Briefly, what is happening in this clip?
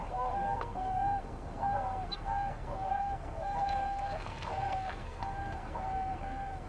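A flock of large waterbirds honking: many short, even-pitched calls that overlap and follow each other almost without a break.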